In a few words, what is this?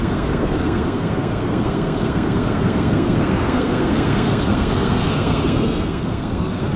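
ocean surf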